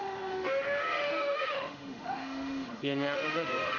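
Dairy cow mooing: a long call about half a second in, then a second long call starting about three seconds in.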